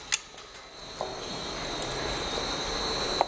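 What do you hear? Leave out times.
Labeling machine's gear motor running in spells, cutting off and starting again, with several sharp mechanical clicks between spells.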